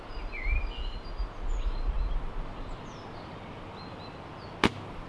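Birds chirping and a low wind rumble on the microphone while a recurve bow is held at full draw; about five seconds in, a single sharp snap of the bowstring as the arrow is loosed from the Morrison Max 4 ILF recurve.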